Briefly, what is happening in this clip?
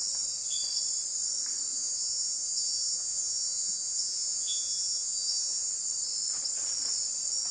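Night insect chorus of crickets: a dense, steady high-pitched buzz.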